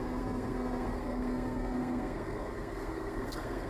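Steady fan hum of lab equipment and room ventilation, with a steady low tone that drops out about two seconds in. A single light click comes near the end.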